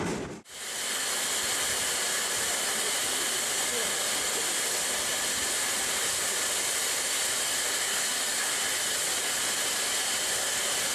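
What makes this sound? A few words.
steam locomotive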